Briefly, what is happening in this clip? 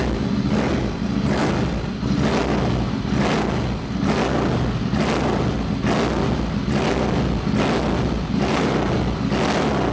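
Ducati Scrambler 800's air-cooled L-twin running through an SC Project aftermarket exhaust.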